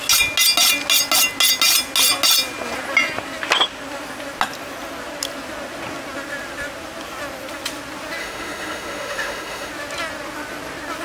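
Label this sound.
insect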